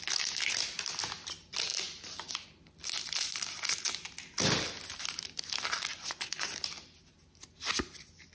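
Foil wrapper of a Pokémon booster pack being torn open and crinkled in short, irregular rips, with one sharp knock about halfway through.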